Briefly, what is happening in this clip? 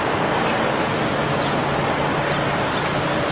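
Steady outdoor parking-lot ambience.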